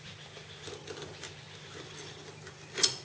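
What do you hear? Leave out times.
Small metal clicks and clinks of a clamping bolt and washer being undone and lifted off an aluminium part on a milling machine table.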